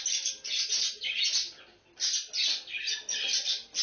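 A small yellow parakeet bathing in a shallow dish of water, splashing with quick flutters of its wings in a run of loud bursts, with a short pause about two seconds in.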